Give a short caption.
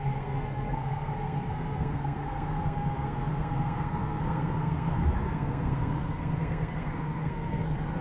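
Hyderabad Metro train running between stations on the elevated line, heard from inside the carriage: a steady rumble with a whine that slowly drifts up and down in pitch.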